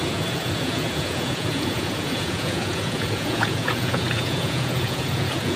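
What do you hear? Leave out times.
Steady rushing of flowing river water.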